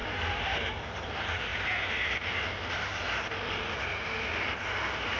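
Loud, steady din of a packed, dancing crowd over a heavy low rumble. The sound drops out for an instant near the end.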